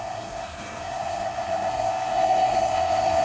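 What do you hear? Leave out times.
Trenitalia E464 electric locomotive and its regional coaches approaching along the platform.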